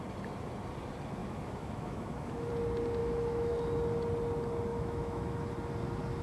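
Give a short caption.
Steady low rumble of vehicle engines.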